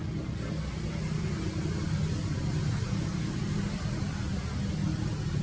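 Steady low background rumble with a faint hiss, unchanging, with no bird calls or distinct sounds, like distant traffic noise.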